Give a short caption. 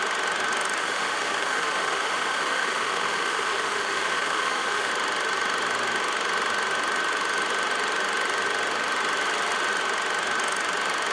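Film projector running: a steady mechanical noise, a constant high hum over hiss.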